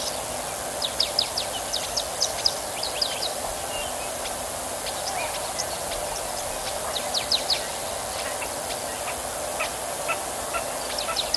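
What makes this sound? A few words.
animal calls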